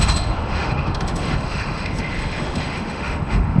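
A fishing reel clicking in quick runs during the first second and a half as a hooked pompano is brought in, over a steady low rumble of wind on the microphone.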